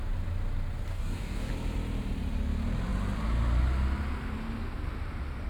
Cricket Field Car Park
Standing by car park barrier